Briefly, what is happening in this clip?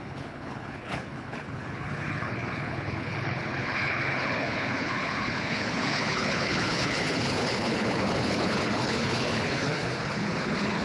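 Twin-engine jet airliner passing low overhead on landing approach.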